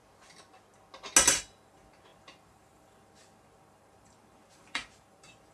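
A metal fork knocking and scraping against a stainless steel saucepan while stirring rice noodles in boiling water: a loud clatter about a second in, a sharp clink about four and a half seconds in, and a few light ticks between.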